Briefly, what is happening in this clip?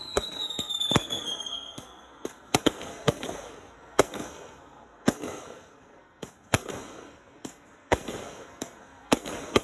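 Fireworks going off at close range.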